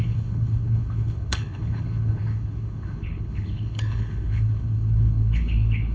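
Kitchen utensils clinking against a pot or dish, with one sharp click about one and a half seconds in, over a steady low hum and a few short high chirps.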